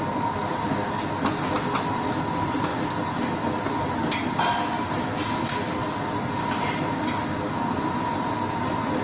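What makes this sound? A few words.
fan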